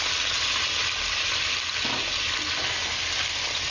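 Diced bacon sizzling steadily as it fries in a hot nonstick pot, stirred with a silicone spatula.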